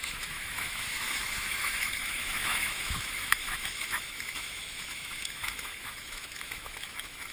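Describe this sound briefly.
Street ambience of walking on a snowy pavement.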